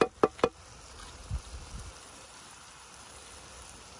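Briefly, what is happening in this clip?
Chopped tomatoes and green peppers sizzling in a frying pan over a wood fire while being stirred with a wooden spoon.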